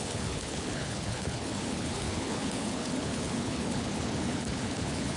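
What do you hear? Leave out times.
Charcoal embers crackling and sizzling under a spit-roasting rabbit, a steady hiss with scattered sharp pops.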